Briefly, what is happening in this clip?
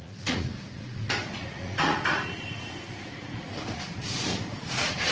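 Several short knocks and clatters.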